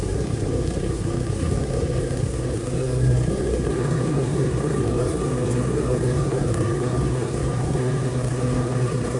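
Mechanical string vibrator driven by a frequency generator, buzzing steadily as it shakes a stretched string. Its hum changes pitch abruptly about two and a half seconds in as the drive frequency is adjusted while hunting for a resonant mode. A faint higher steady tone joins about a second later.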